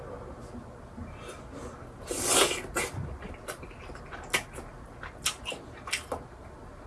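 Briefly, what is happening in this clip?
A person slurping instant ramen noodles.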